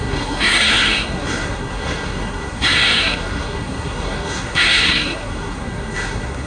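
A squirrel giving four calls, each about half a second long and roughly two seconds apart, which the listener finds unusual for a squirrel and takes for it staking its claim to the tree.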